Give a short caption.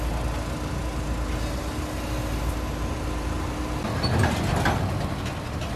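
Heavy diesel machinery running steadily: a hydraulic excavator and the pump engine of a sand-dredging barge, a continuous rumble with a few faint steady tones.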